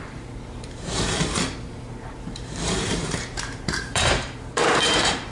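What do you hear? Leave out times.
A utility knife scoring sheetrock along a metal straightedge.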